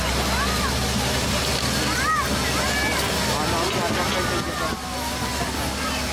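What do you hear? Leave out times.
Farm tractor engine running steadily as it pulls the hay wagon.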